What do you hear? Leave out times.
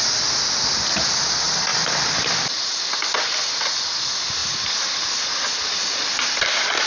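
Skateboard and stunt scooter tricks on concrete and asphalt: wheels rolling, with sharp clacks and slaps of decks hitting and landing on the pavement, over a steady hiss.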